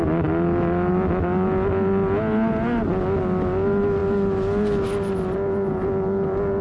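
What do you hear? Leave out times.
A Thai long-tail drag boat's 500-horsepower 13B rotary petrol engine running hard at speed, heard from the bow.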